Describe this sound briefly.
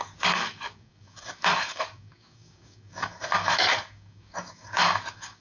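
Kitchen knife slicing a tomato on a plastic chopping board.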